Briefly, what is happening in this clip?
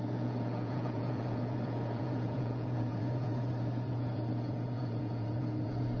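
Instant Pot Ace high-power blender running steadily on a high speed setting, its motor giving an even, loud hum as it purées a thin creamy chipotle sauce to a smooth liquid.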